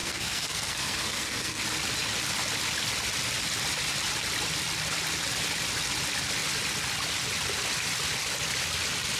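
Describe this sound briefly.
Backyard koi pond's small rock waterfall splashing, a steady rush of falling water that grows steadily louder.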